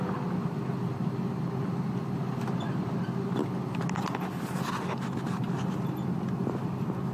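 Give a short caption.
Steady cabin noise of an Airbus A330-300 taxiing, heard from a seat over the wing.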